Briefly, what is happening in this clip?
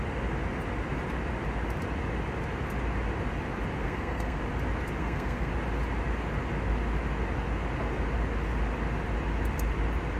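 Airliner cabin noise in flight: a steady, deep rush of engine and airflow noise, even throughout.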